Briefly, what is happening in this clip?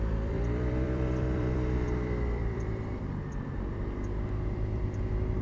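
Peugeot scooter's small engine running.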